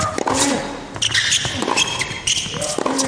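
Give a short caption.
Tennis rally on an indoor hard court.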